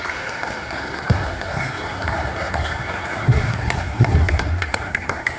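Table tennis rally: sharp clicks of the celluloid ball off bats and table, coming thick and fast in the second half, with players' feet thumping on the court floor.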